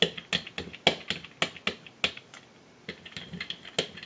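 Soft rubber brayer wound with elastic bands, rolled back and forth through a thin layer of wet paint on a craft sheet, giving an irregular run of sharp clicks, about three a second. The clicks ease off for a moment after about two seconds in, then pick up again.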